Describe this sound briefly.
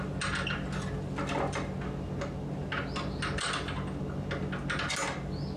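Irregular light metallic clinks and knocks, a dozen or so spread unevenly, as tools and parts are handled at a wood lathe, over a steady low hum.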